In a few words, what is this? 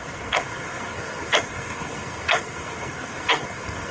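clock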